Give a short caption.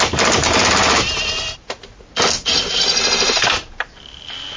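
Ratchet turning a 10 mm socket on a swivel, clicking rapidly in repeated bursts as it backs out the 10 mm nuts and bolts that hold the upper dashboard.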